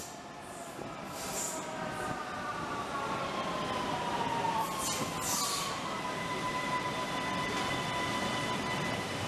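Vienna U-Bahn train braking into an underground station, growing louder as it draws in. Its whine glides down in pitch as it slows, then holds a steady pitch as it comes to a stop, over the rumble of the wheels.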